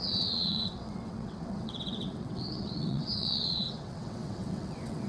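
European greenfinch calling: two drawn-out calls about three seconds apart, each falling slightly in pitch, with a short rapid trill between them.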